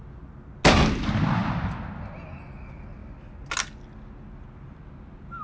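A single shot from an 1887 Winchester lever-action shotgun loaded with black powder, about half a second in, with an echo that fades over about a second. A short sharp click follows nearly three seconds later.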